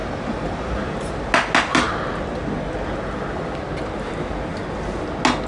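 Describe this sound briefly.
A metal spoon knocking against a plastic container as curd is scooped out for measuring.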